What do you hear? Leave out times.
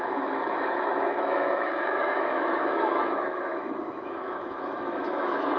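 Pack of pure stock race car engines running hard around a dirt oval.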